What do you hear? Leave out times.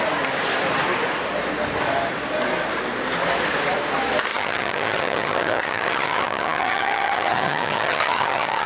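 Ice hockey play heard from the stands of an indoor rink: a steady mix of spectators' chatter and shouts in the echoing hall, broken by scattered sharp knocks of sticks, puck and boards.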